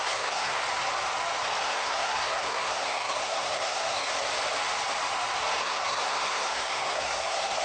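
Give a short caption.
LEGO 7898 Cargo Train Deluxe running around a plastic track oval: a steady whir and rattle of its motor and wheels on the plastic rails.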